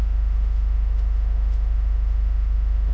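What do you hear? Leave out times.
Kia camper van's engine idling, heard inside the cab as a steady low rumble.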